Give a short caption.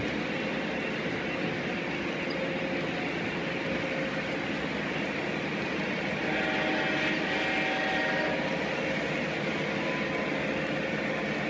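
Model intermodal freight train rolling past on the layout's track, a steady rolling rumble and clatter of the cars' wheels.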